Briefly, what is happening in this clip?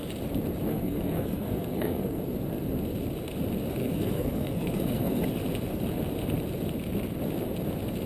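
Mountain bike riding along a dirt track: a steady rumble of tyres rolling on packed dirt and the bike rattling, with a few faint clicks.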